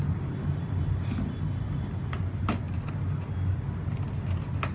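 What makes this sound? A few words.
tool case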